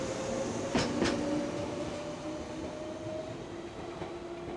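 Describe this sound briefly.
A Meitetsu Panorama Car electric train running past close by, its wheels clacking over the rail joints as car after car goes by.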